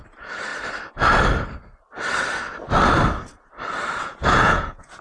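A man breathing heavily and out of breath just after a motorcycle crash, close to the microphone: loud exhales about every second and a half with quieter inhales between.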